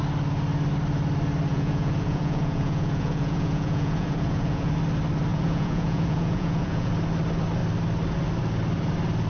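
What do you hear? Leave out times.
1967 Chevy Nova's engine heard from inside the cabin while driving.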